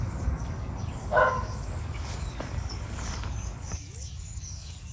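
A dog barking twice, once right at the start and again, louder, about a second in. Birds chirp high over a steady low rumble.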